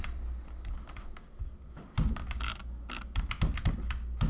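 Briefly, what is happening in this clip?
Typing on a computer keyboard: irregular keystrokes and clicks, with a few sharper strokes among them, over a steady low hum.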